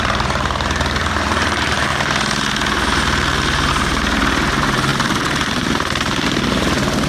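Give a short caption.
Helicopter coming in to land, its rotor beating steadily with engine noise over it.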